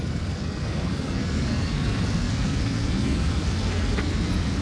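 Steady low rumble of wind on the microphone, with a faint, crisp click about four seconds in as a golf club strikes the ball on a chip shot.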